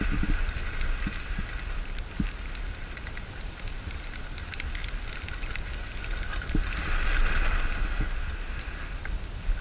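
Skis swishing through fresh powder snow in a run of turns, over a low rumble. The swish swells loudest about seven and a half seconds in.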